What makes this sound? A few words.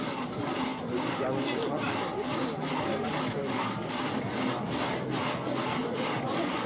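crosscut saw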